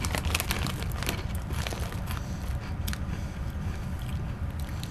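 Crunchy corn snack sticks being chewed, with the snack bag crinkling: a run of sharp crackles over the first three seconds or so, then fainter.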